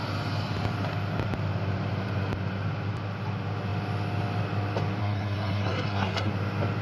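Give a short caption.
Fiat Hitachi EX215W wheeled excavator's 107 kW diesel engine running steadily under hydraulic load while its Konrad Woody 60 processor head grips and feeds a tree.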